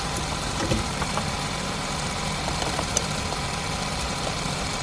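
Seat Ibiza 1.2 TSI four-cylinder petrol engine idling steadily, with a few light clicks over it.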